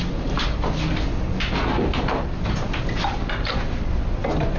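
A run of small knocks, clicks and rustles from someone handling things at a bedside table.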